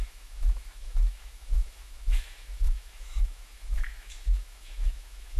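Footsteps of a person walking at a steady pace, heard mainly as low thuds about twice a second, with faint light scuffs between them.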